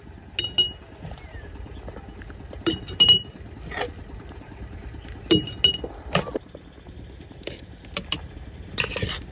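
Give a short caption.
Metal spoon stirring and scooping sliced garlic in chili sauce in a stainless steel pot, clinking and scraping against the pot many times over.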